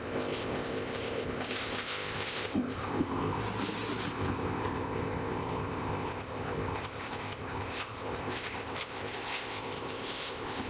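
Packaging being unwrapped from new blender parts: continuous crinkling and rustling with many small crackles, stopping near the end.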